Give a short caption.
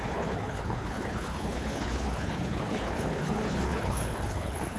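Road traffic on a city street.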